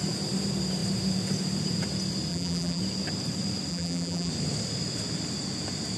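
Insects chirring steadily in high, unbroken tones, over a low steady hum.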